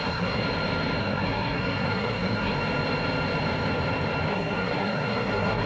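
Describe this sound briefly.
Two Pacific National 81 class diesel-electric locomotives, EMD two-stroke V16 engines, approaching and drawing level at the head of a train of empty grain hoppers. The engine sound grows steadily louder, with a steady high whine held over it.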